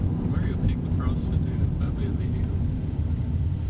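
Steady low rumble of a car's engine and road noise heard from inside the cabin while driving, with faint voices in the background.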